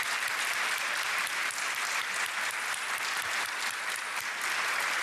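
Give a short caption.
A large audience applauding, many hands clapping in a dense, steady patter.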